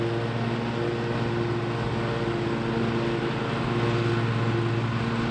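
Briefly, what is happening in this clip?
Toro TimeCutter MyRide zero-turn mower engine running steadily while the mower cuts grass.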